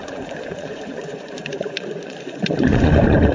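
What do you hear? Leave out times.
Scuba diver breathing through a regulator underwater.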